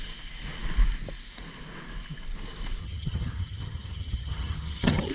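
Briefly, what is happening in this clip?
Water sloshing and splashing against a foam soft-top surfboard as it is paddled through small waves, picked up close to the water surface.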